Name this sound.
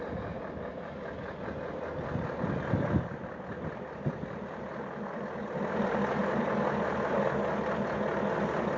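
truck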